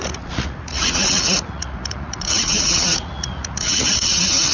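Rubbing and scraping against a body-worn action camera, with scattered soft knocks.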